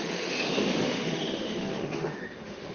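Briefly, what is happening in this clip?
Radio-controlled monster trucks racing on a dirt track.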